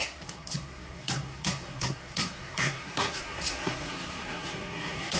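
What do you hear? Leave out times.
A large knife scaling a rohu fish on a wooden chopping block.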